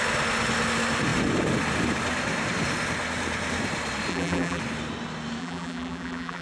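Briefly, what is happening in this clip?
Scania V8 diesel truck engine running as the loaded tipper drives off across gravel.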